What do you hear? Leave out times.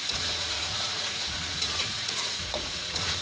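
Chili sauce sizzling and bubbling in a metal wok as a metal spatula stirs it, with a steady frying hiss and a few sharp clicks of the spatula against the wok.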